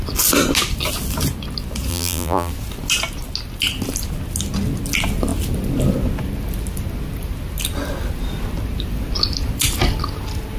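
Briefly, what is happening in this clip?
Close-miked eating: wet chewing and lip smacks as a person eats soft eba (cassava garri) with egusi soup by hand.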